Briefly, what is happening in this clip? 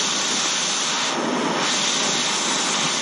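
Cutting torch running with a steady roaring hiss while it burns through steel hitch bolts.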